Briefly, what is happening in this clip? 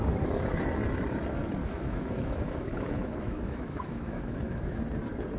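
Shifter go-kart being driven along the road.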